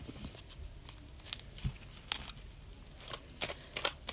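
Tarot cards being handled in the hands: soft, irregular papery clicks and snaps, coming more often in the second half.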